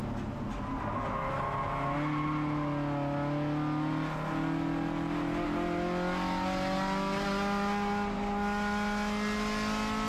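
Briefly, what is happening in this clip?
Toyota 4A-GE four-cylinder race engine heard from inside the stripped, caged cabin, running hard under load with its pitch climbing slowly.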